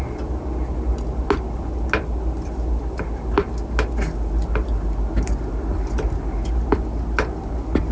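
Irregular small clicks and ticks from mating Odontolabis dalmanni stag beetles shifting their legs, over a low steady hum. Two sharper clicks stand out about one and a half and three and a half seconds in.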